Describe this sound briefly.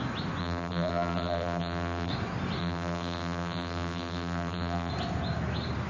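Bird calls.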